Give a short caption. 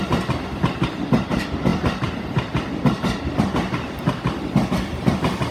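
Chūō Line Rapid E233-series electric train pulling out and accelerating, its traction motors giving a whine that rises in pitch.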